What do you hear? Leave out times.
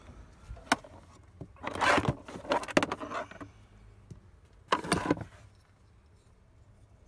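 Keys jangling and clinking as they are handled, among scattered sharp clicks and a few deep thumps. The jangles come in short clusters.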